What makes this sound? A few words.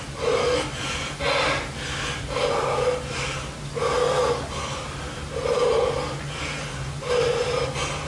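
breathing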